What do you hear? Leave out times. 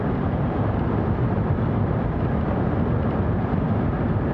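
Steady running noise of a 700 series Shinkansen train at speed, heard inside the passenger car: an even rumble and rush that holds level throughout.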